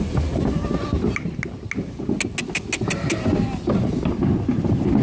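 Hooves of a crowd of goats and sheep scuffling and clattering on brick as the herd jostles down a narrow passage. A quick run of sharp clicks comes about two and a half seconds in.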